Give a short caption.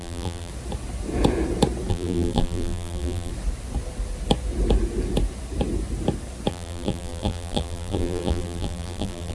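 Apple Pencil tip tapping and stroking on an iPad's glass screen while painting: many small, irregular clicks with soft brushing strokes in between.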